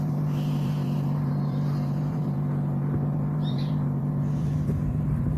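Steady low background hum, with two faint bird chirps a few seconds apart.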